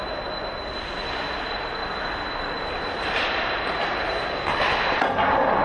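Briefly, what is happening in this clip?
Ice hockey skates scraping and carving on the ice.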